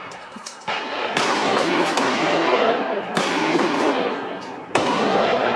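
Several shotgun blasts from the firing line, one after another, each followed by a long echo.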